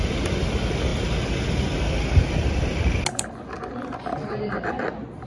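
Steady city street traffic noise while walking on a sidewalk, cutting off suddenly about three seconds in to the much quieter background of a room with a few faint small sounds.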